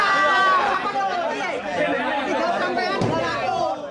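Several men's voices shouting over one another at once, loud and overlapping, in a heated confrontation.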